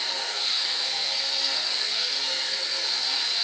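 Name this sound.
blender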